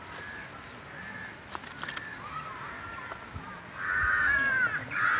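Crows cawing: faint calls in the first half, then two loud, drawn-out caws close together near the end.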